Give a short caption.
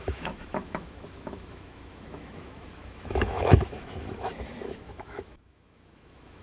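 Light metal clinks and knocks from a steel camp pot with a wire bail handle being handled and tipped over a metal cup on a plastic truck bed liner.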